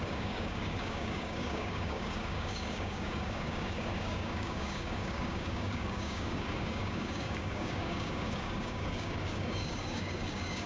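Steady, loud rumbling and clattering noise, with the scratchy rasp of a handheld scaler scraping scales off a rohu fish.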